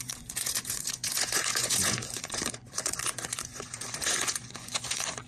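A foil trading-card pack wrapper being torn open and crinkled by hand: a dense crackling, with louder flurries about one and a half seconds in and again around four seconds in.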